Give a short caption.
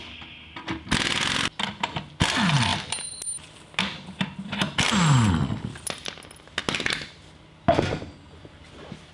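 Pneumatic impact wrench hammering the lug nuts loose on a tractor's rear wheel in several bursts, its pitch falling as it spins down after some of them.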